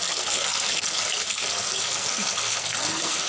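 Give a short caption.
Steady stream of water pouring from an outlet pipe into a koi pond, with koi splashing at the surface.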